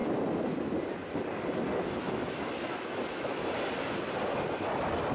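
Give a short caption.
Passenger airliner engines, a loud steady rush of engine noise.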